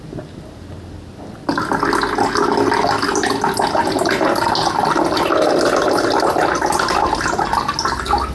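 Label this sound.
water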